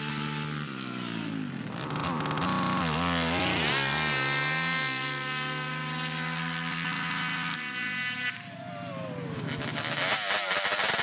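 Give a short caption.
Unlimited sand drag ATV engines run at wide-open throttle down the strip over several passes. The engine note climbs and drops back in pitch over and over.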